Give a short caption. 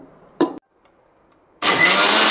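A few knocks and a click as the steel jar of a mixer grinder is set in place and closed.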